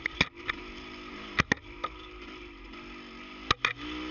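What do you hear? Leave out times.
Dirt bike engine on a trail ride, its revs rising and falling again and again, with frequent sharp knocks and clacks.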